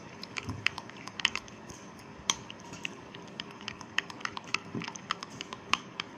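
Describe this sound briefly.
Metal spoon beating thick batter in a glass bowl.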